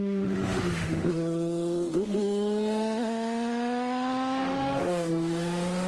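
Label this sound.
motorcycle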